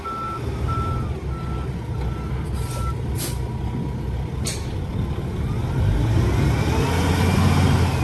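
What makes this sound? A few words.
dump truck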